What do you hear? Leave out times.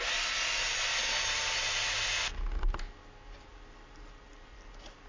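Workshop tool sounds: a few clicks and knocks.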